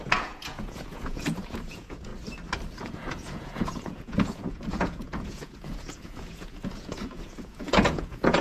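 Irregular knocks and clicks, a few each second, with two louder knocks near the end.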